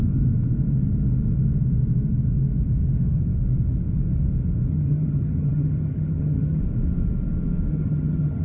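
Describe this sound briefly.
Steady jet cabin noise inside a Boeing 737-800: a deep rumble of engines and airflow with a thin, steady whine from its CFM56 engines.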